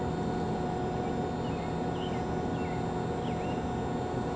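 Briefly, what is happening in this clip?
Steady low hiss and hum of a DC TIG arc on stainless steel pipe during a cap pass, with faint short chirps in small clusters now and then.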